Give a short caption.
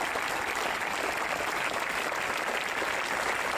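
Outdoor crowd applauding steadily after a speech, a dense patter of many hands clapping at an even level.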